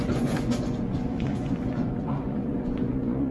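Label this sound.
pen nib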